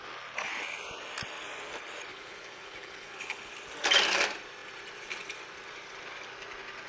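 Milling machine's steady hum, with a short metal-on-metal rattle a little after four seconds in as the drill chuck is worked to change to a 3/8 inch bit.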